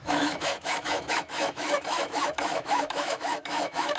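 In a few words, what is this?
hacksaw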